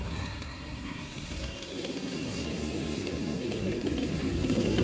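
Small two-stroke gas engine of a 1/5-scale RC car running, getting steadily louder over the seconds.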